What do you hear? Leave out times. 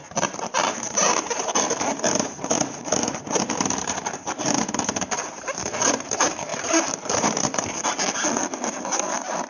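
Slime being mixed and squished: a continuous run of rapid, irregular clicks and pops.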